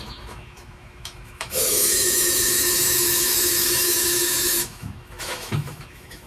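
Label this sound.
spray can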